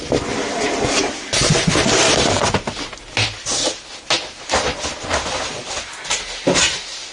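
Cardboard box and packing material rustling and knocking as a boxed video recorder is lifted out, with scattered sharp clicks and knocks; the sharpest knock comes about three and a half seconds in.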